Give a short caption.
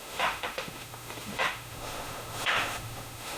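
Spatula scraping chocolate buttercream from a stainless steel mixing bowl and spreading it on a cake, with about four sharp scrapes and clinks of the blade against the bowl.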